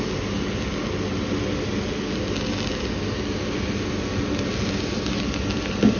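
Sliced button mushrooms and chopped onion sizzling in a non-stick frying pan over a steady low hum, with a brief thump about five and a half seconds in.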